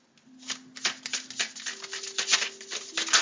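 A deck of tarot cards being shuffled by hand: a rapid run of quick card-on-card flicks and slaps that starts about half a second in and keeps going.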